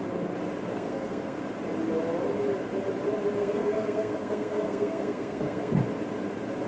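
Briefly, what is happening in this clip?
A steady mechanical hum runs throughout, with a few short sharp knocks.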